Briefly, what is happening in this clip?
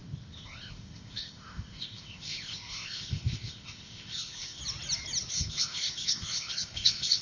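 Outdoor birdsong.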